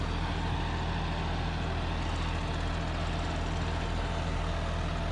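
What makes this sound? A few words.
tractor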